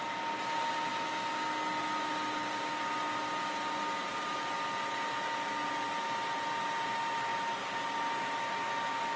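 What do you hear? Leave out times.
Utility crane truck's engine and hydraulics running at raised speed.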